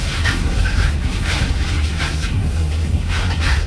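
Hand pump pressure sprayer misting insecticide solution onto potted houseplants in a run of short hissing sprays, over a steady low hum.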